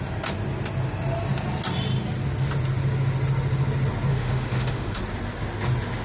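National G33 four-head VCR running its tape transport: a steady low mechanical hum with several sharp clicks as its front-panel buttons are pressed and the mechanism shifts.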